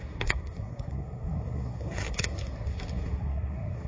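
A steady low outdoor rumble with a couple of sharp clicks about half a second in and a brief clatter about two seconds in.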